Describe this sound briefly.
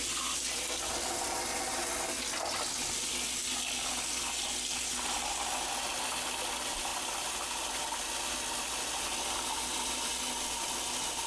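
Kitchen tap running hot water in a steady stream into a stainless steel sink and a bowl, with splashing as wet wool yarn is squeezed and rinsed under it.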